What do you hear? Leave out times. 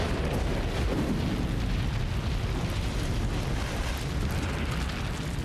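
Light aircraft exploding in a fireball, a dense low rumble of blast and burning that carries on at an even level.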